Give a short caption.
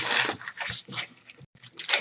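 Trading-card pack wrapper being torn open and crinkled by hand, an irregular run of short crackling and tearing sounds.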